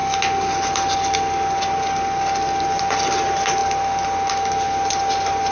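Fingers picking at and peeling the backing off double-sided tape on a sheet of pink card: scattered small clicks and crackles, over a steady faint high tone.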